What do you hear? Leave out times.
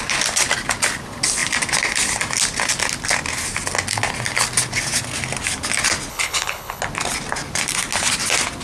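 Origami paper rustling and crinkling as hands fold and crease it, in irregular crisp rustles and small taps with brief pauses.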